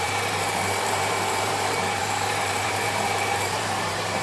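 Handheld hair dryer running steadily, a rush of air with a constant motor hum and a high whine, blowing onto hair held up on a round brush at the crown to set root volume. It is switched off right at the end.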